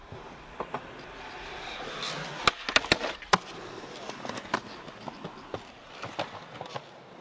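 Skateboard wheels rolling on rough asphalt, the rolling building up and then broken about two and a half seconds in by a quick run of four sharp clacks of the board as a trick is popped and landed. A few lighter board clacks follow later.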